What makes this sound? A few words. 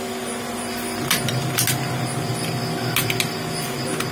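laptop parts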